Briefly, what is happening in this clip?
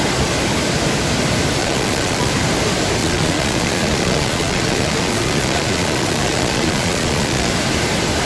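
Small waterfall pouring through a stone weir and over rocks into a pool, a steady rush of water.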